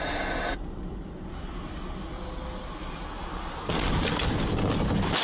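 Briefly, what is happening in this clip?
Car cabin road noise on a dashcam.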